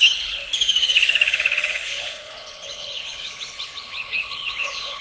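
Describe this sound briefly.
Several birds calling, faint.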